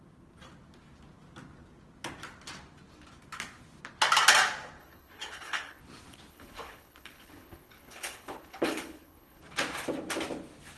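A string of clicks, knocks and clatters from handling metal door hardware and tools. The loudest is a short clatter about four seconds in, with another cluster of knocks near the end.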